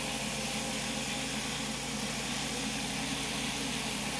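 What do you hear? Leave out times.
BE flat surface cleaner hissing steadily as its spinning high-pressure jets blast block paving, over the steady running of the pressure washer's engine.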